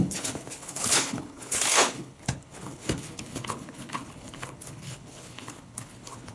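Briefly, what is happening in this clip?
Hands working a styrofoam box: intermittent scraping and rubbing of the foam.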